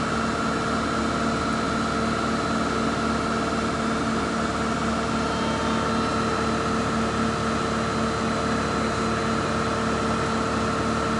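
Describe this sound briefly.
Semco VMC 1000 CNC bed mill, powered up with the spindle off, humming steadily with several steady whining tones from its drives while the axes are jogged; the higher tones shift slightly a couple of times.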